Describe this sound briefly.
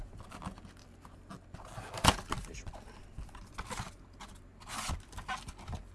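Cardboard trading-card box being opened by gloved hands: flaps scraping and rustling.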